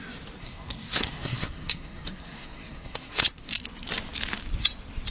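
Footsteps through short grass with irregular rustles and clicks, a sharper knock about halfway through and a dull thud near the end.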